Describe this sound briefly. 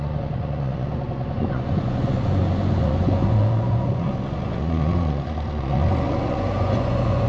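JCB 3DX backhoe loader's diesel engine running and revving up and down under load as its front loader bucket works a pile of crushed stone.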